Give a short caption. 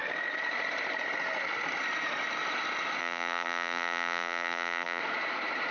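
Electric food processor mincing cubed raw beef: after a few clicks and knocks.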